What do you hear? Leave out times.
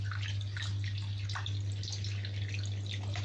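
Small electric fountain pump running with a steady low hum while water trickles and drips from several outlets into a shallow basin.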